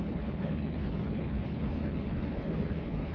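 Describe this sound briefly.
Boat engine running steadily, a constant low drone, with a few faint ticks scattered through it.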